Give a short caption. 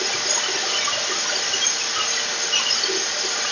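Soap extruder running steadily: its electric motor and screw drive give a continuous mechanical hum.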